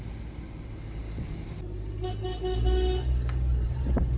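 Steady low rumble of a vehicle driving, with a vehicle horn tooted several times in quick succession about two and a half seconds in.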